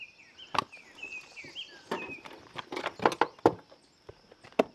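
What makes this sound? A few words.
rubble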